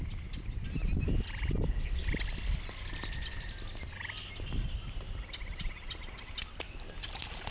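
Marsh wildlife calling: short pulsed trills and chirps repeating high up, with a few loud low rumbling bumps about a second in.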